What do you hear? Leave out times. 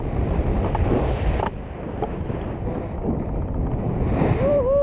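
Wind buffeting the action camera's microphone on a tandem paraglider flight in a steep banking turn.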